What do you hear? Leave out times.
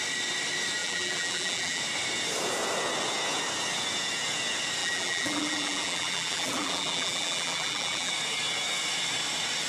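Roll forming machine running, a steady mechanical whine with several held tones over a rushing noise.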